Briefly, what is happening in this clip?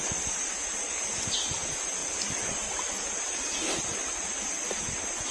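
Shallow stream running over stones.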